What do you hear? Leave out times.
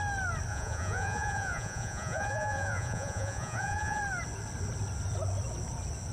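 Rural outdoor ambience in two parts. First a steady high-pitched insect drone, with a bird giving four rising-and-falling calls in a row.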